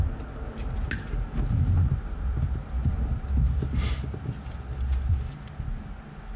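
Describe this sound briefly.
Wire cutters snipping through the old turn signal switch wiring.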